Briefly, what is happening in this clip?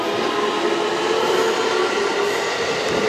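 Electric commuter train running along a station platform with a steady rush of wheel and rail noise.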